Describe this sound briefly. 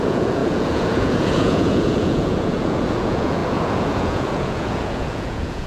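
Ocean surf breaking on the shore.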